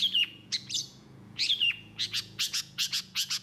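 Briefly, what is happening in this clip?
Long-tailed shrike (pentet) singing agitatedly in long, rapid bursts.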